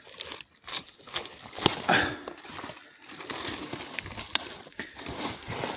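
Rawash (wild rhubarb) leaves and stalks rustling and crackling as a gloved hand grips and pulls the stalks at their base, with a few sharp snaps, the strongest about a half and one and a half seconds in.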